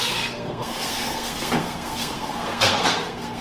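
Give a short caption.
Kitchen handling noises over a steady machine hum.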